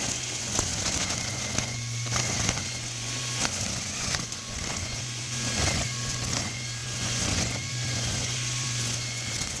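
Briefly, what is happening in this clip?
GreenWorks electric string trimmer running with zip ties in place of cutting line, its motor humming steadily while the spinning ties chop through long grass and weeds with a constant rapid clatter of small hits.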